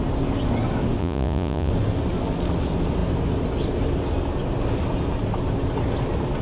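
A small engine running steadily: an even, low mechanical hum with no change in speed, with a few faint high ticks over it.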